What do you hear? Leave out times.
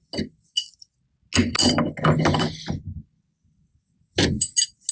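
Adjustable wrench clinking and clanking against a shock's cylinder cap in short, irregular strokes as the cap is screwed down tight, some knocks with a brief metallic ring.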